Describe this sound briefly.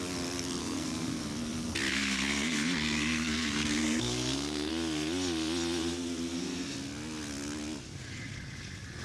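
Motocross bike engines revving hard, the pitch rising and dropping as the riders accelerate and shift.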